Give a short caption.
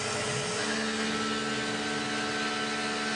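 Tormach PCNC 1100 CNC mill roughing a deep pocket in aluminum with a half-inch end mill under flood coolant: a steady whine of spindle and cutting tones.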